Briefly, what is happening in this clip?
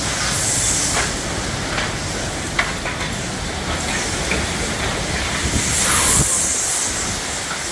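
Hurricane wind and heavy rain: a loud, unbroken rush with a low rumble beneath.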